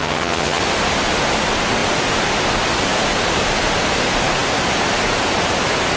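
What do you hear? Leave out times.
Shirahige Falls pouring down a rock face into the rapids of the Biei River: a steady, unbroken rush of water.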